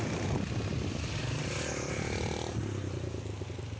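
Motorcycle engine running steadily while riding along a road, with wind rushing over the microphone.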